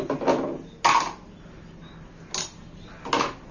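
A few short handling noises, light scrapes and knocks, from hands working on a wall fan's motor and its capacitor. There are three brief sounds spread over the seconds, with little in between.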